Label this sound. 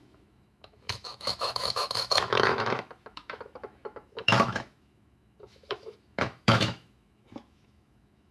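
velcro toy food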